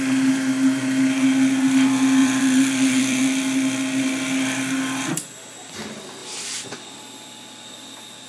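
Stepper motors of a home-built Ox CNC router driving a pen across paper on a test run: a steady whine with a high hiss, which stops with a click about five seconds in. A fainter steady electrical hum remains after it.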